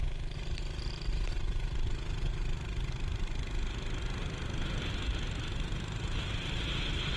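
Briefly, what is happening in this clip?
Motorcycle riding along a road.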